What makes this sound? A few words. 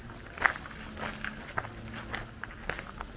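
footsteps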